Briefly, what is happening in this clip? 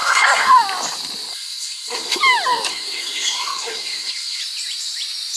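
Lion cubs mewing: short calls that slide down in pitch, about ten of them at irregular intervals, over a steady high-pitched drone.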